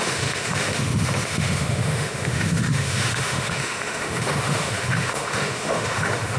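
Land Rover Defender P300 crawling slowly along a rutted dirt woodland track: a low, uneven rumble of engine and tyres, with scattered small crackles as the tyres roll over the leaf-strewn ground.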